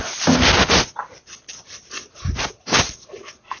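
Wire whisk stirring pancake batter in a bowl: irregular swishing and scraping strokes, with the wires tapping the bowl, busiest in the first second and sparser after.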